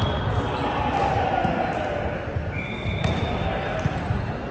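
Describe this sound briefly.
Indoor volleyball play on a hardwood court in a large, echoing hall: sharp slaps of the ball being hit, short squeaks of shoes on the wooden floor, and players calling out.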